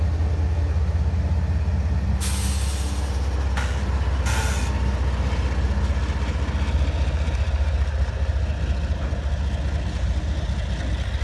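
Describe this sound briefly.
A CSX diesel freight locomotive gives a horn salute.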